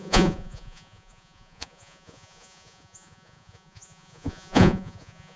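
The doors of a 2011 Dodge Dakota extended-cab pickup are slammed shut twice, about four and a half seconds apart, with a single sharp click between them.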